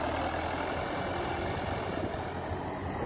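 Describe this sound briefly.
Diesel engines of backhoe loaders running under load, the engine note rising and easing as a front loader bucket is worked.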